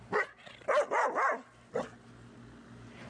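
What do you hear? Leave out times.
A dog barking back in short, sharp barks in protest at being sent to bed: one bark, a quick run of three.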